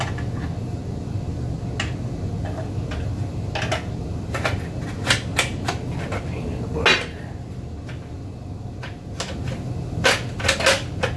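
Irregular clicks and knocks from a small-block Chevy HEI distributor being handled and turned in the hands, with one sharper knock about halfway through and a quick run of clicks near the end, over a steady low hum.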